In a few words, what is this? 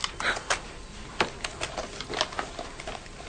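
telephone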